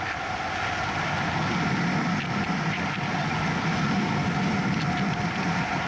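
Steady road noise from a bicycle rolling along an asphalt street, tyre rumble mixed with wind on the microphone; the low rumble grows louder about one and a half seconds in.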